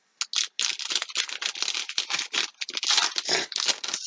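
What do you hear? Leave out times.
Foil wrapper of a Score football trading card pack crinkling and tearing as it is peeled open at its crimped seal.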